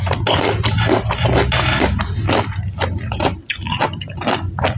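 A person chewing a mouthful of rice noodles and raw vegetables close to the microphone: an irregular run of wet smacks and mouth clicks.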